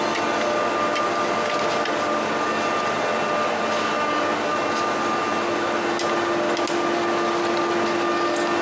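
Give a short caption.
A steady machine hum, with scattered light clicks and knocks from hands handling parts around a bracket in a vehicle's engine bay.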